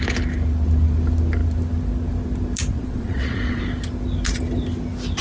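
A few faint, sharp clicks over a quiet room with a low hum: a small metal pick prying and picking at the plastic housing of a cut-open car air-quality sensor. The loudest click comes about two and a half seconds in, with a smaller one a couple of seconds later.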